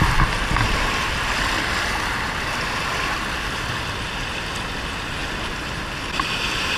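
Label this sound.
river water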